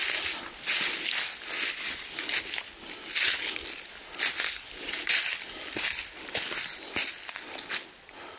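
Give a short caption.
Footsteps crunching through dry leaf litter and twigs, with grass and bamboo stems brushing past, in an uneven walking rhythm.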